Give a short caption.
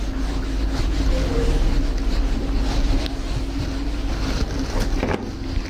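Felt whiteboard eraser rubbing across a whiteboard in uneven strokes, over a steady low hum.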